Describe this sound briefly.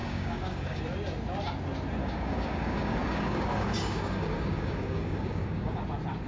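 Roadside traffic noise with the rumble of motor vehicles and people talking in the background.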